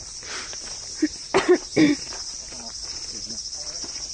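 Steady, high-pitched chorus of insects shrilling, with a short burst of a person's voice about one and a half seconds in.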